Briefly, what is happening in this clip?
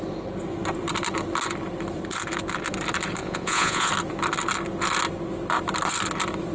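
Small plastic building bricks clicking and clattering as they are handled, picked up and pressed together.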